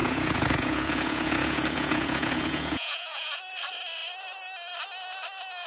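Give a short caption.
Cordless reciprocating saw cutting wood.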